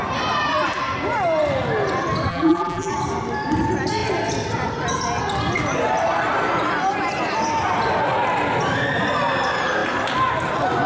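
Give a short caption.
Live basketball play in a gym: the ball bouncing on the hardwood court, with short knocks throughout. Over it come shouts and voices from players and spectators.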